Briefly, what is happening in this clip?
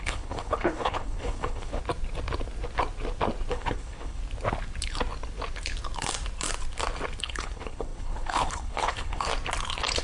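A person chewing grilled shrimp close to the microphone, with many short crunching and biting sounds.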